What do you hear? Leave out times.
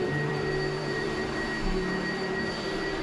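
Upright vacuum cleaner running steadily as it is pushed back and forth over a rug, its motor giving an even hiss with a thin, steady high whine.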